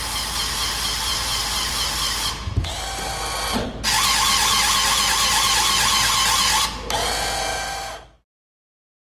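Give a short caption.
Small electric motors in gadget prototype mechanisms, whirring and whining in bursts that start and stop several times, with a couple of sharp clicks or knocks.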